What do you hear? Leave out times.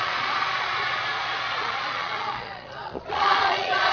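A yosakoi dance team huddled in a circle shouting a group cheer in unison.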